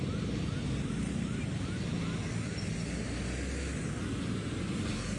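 Motorcycle engine running with heavy wind rumble on the microphone while riding. A faint high chirp repeats about three times a second through the first half.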